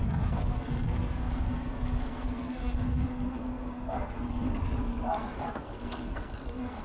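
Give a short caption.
Street ambience.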